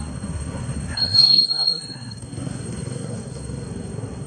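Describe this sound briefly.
Steady low vehicle rumble with voices in the background.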